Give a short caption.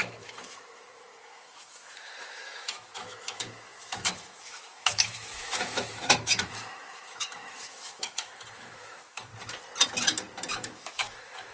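Irregular small clicks, taps and scrapes from hands working the aluminum pilot tubing and fittings on a boiler's gas valve.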